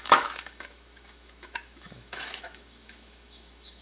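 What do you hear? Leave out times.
Clear plastic clamshell case clicking and snapping as it is opened by hand.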